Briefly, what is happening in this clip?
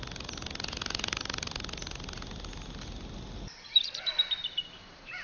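Birds chirping in short calls, alternating with stretches of steady noise.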